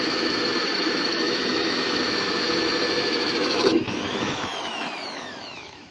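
Electric drill running steadily under load, boring a hole through the metal cover of a GAZ-66 power-steering pump. It is released about three and a half seconds in, and the motor's whine falls away as it spins down.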